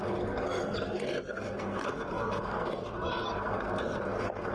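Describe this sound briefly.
Benchtop drill press running with a steady motor hum while its deburring bit scrapes the edges of drilled holes in a steel plate.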